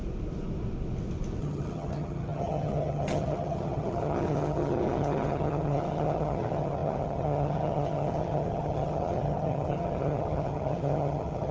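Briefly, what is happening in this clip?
Interior running noise of a Qingdao Sifang–built MTR Kwun Tong line Q-Train metro car in motion.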